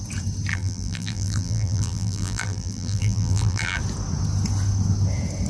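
Metal tongs clicking against a glass baking dish and squelching through marinated chicken gizzards: a few sharp clicks among softer wet sounds. A hiss rises near the end.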